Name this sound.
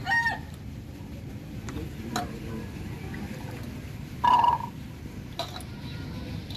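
rooster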